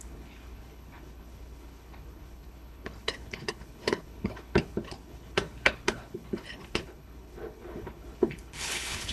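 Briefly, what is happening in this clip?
A metal spoon clinking sharply against a glass mixing bowl as seasonings are scooped in and scraped off, several separate clinks, with a run of lighter taps later.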